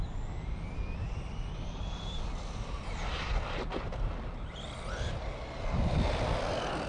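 High-pitched whine of a small brushless electric RC truck's motor, rising and falling in pitch several times as the truck speeds up and slows down, over a low rumble.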